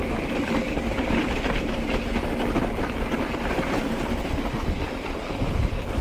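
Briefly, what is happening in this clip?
Mountain bike ridden over rough ground, heard from on board.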